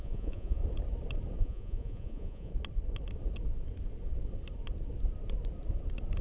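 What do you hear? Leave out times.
Wind rushing over the camera's microphone on a tandem paraglider in flight: a loud, steady low rumble, with scattered faint clicks throughout.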